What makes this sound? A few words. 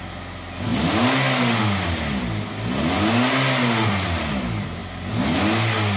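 car engine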